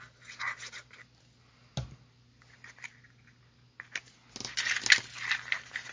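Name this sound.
paper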